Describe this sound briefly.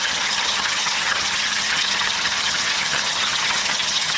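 Steady sizzling from food frying in pans on a gas stove, with stock pouring from a jug into the saucepan.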